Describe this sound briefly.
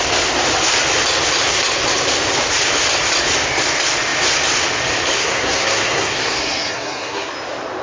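New York City subway 6 train pulling out of a station.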